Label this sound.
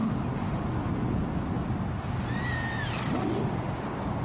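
traffic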